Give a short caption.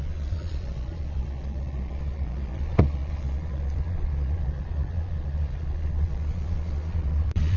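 Low steady rumble of a car driving, heard from inside the cabin.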